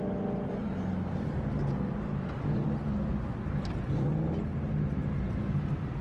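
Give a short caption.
Rally car's engine heard from inside the cabin while driving in traffic, running with rises and falls in pitch.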